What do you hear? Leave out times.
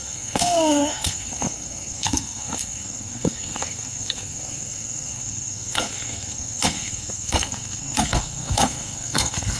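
Machete chopping cassava roots off the stump: sharp, irregular chops, sometimes in quick pairs, over a steady high-pitched insect drone.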